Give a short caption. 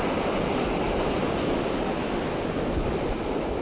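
Ocean waves crashing and washing along the shore, driven by a strong wind, with wind rumbling on the microphone. The surf swells and eases gently throughout.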